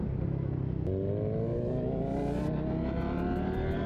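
Kawasaki Z900 inline-four engine pulling under way, then accelerating about a second in: a steadily rising engine note that climbs for about three seconds and drops near the end.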